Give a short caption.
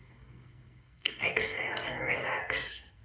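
A woman whispering slowly in short phrases, with pauses between them.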